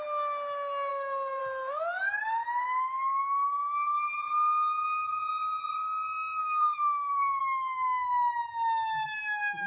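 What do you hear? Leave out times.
A siren wails in long, slow rising and falling sweeps.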